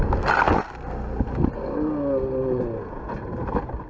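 Dirt bike crash heard from a helmet camera: loud rushing wind and engine noise that ends with a hit a little under a second in, then a drawn-out groaning tone that falls in pitch.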